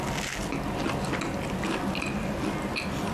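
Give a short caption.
A person biting and chewing a pastrami sandwich, with many small irregular clicks and crackles of mouth and bread.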